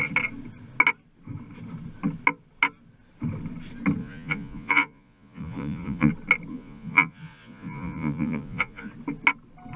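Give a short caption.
Sounds aboard a small fishing boat: a low, uneven rumble with many sharp, irregular knocks and slaps.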